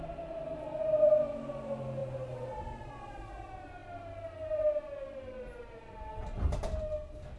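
Hitachi GTO-VVVF inverter and traction motors of a Tokyu 9000 series train whining under electric braking as the train slows into a station. The tone falls in pitch, jumps back up about two and a half seconds in and falls again. A short burst of noise comes about six and a half seconds in, as the train is nearly stopped.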